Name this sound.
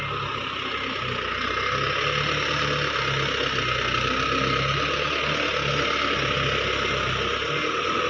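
dump truck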